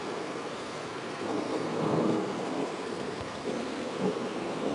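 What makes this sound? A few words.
thunder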